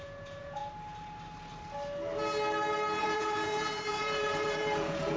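Level-crossing warning signal alternating between two tones. From about two seconds in, a passenger train's horn sounds a long, loud chord, breaking briefly near the end.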